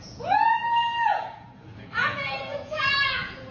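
A person's high-pitched squeal, rising and then held for about a second, followed by a second stretch of excited, high-pitched vocalising.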